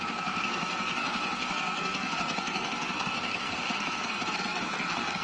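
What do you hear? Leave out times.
Electric sewing machine running steadily, stitching through thick layers of tarp fabric with a rope in the edge pocket.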